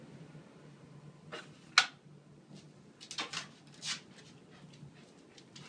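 Short scuffs and rustles of a small dog searching on a tiled floor beside a shower curtain, over a low steady hum. A sharp click about one and a half seconds in is the loudest sound, followed by a cluster of scuffling about a second later.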